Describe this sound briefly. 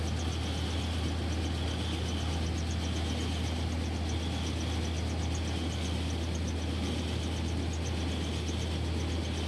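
Small rice milling machine running steadily, a loud, even machine hum with a strong low drone.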